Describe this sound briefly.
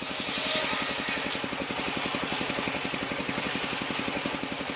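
Engine of an assembled circular saw rig running steadily, with a few short knocks now and then.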